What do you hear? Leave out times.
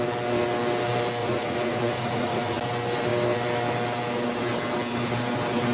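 Benchtop ultrasonic cleaner running with a silver pendant in its water, Simple Green and ammonia bath: a steady loud hiss over a buzzing hum.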